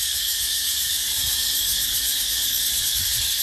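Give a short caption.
A steady, shrill insect chorus with a fast pulsing trill.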